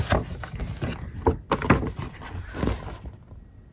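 A folded paper album poster being unfolded and handled. It rustles and crinkles with several sharp paper snaps in the first three seconds, then goes quieter.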